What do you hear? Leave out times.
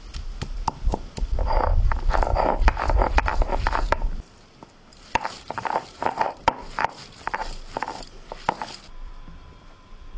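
Stone on stone: the hand-held grinding stone of a shil-nora is scraped back and forth over the pitted stone slab, crushing prawn head shells with rough rasping and many sharp clicks and knocks. It comes in several bouts.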